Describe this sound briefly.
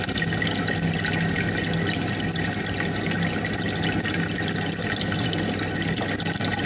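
Aquarium water trickling and bubbling steadily, with fine crackling of bubbles and a faint low hum underneath.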